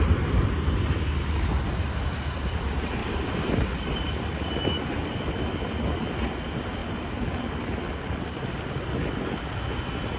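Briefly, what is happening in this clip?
Riding a scooter through city traffic: a steady rush of engine, tyre and wind noise, with passing vehicles.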